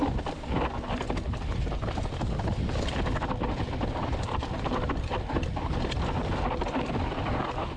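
Mountain bike riding fast down a rough dirt trail: wind rumbling on the microphone, with the tyres rolling over dirt and the bike rattling and knocking over bumps. The noise eases off briefly near the end.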